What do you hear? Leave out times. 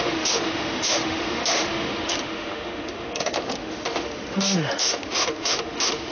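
Hand ratchet clicking as a bolt holding an aircraft engine's low oil pressure switch is run in, not yet fully tight.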